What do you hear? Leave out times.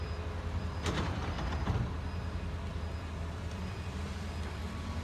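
Caterpillar 330B excavator's diesel engine running steadily as it swings and loads soil into a dump truck.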